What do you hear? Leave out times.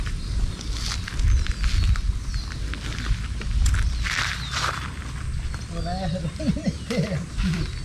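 Wind gusting over the microphone as a low rumble that swells and fades, with birds chirping throughout and a few sharp clicks.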